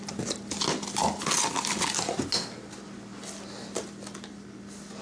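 Wrapping paper crinkling and tearing as a German Shorthaired Pointer paws and bites at it: a busy run of rustles and rips about half a second in, lasting a couple of seconds, then only a few scattered crinkles.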